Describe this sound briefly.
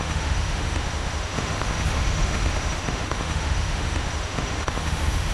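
Loud static noise with a heavy low rumble and a faint steady high whine.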